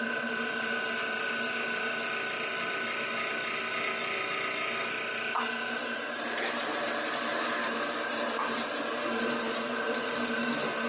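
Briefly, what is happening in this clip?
1.5-horsepower stainless steel electric meat grinder running under load, grinding cooked meat scraps pushed down with a plastic stomper: a steady hum made of several tones.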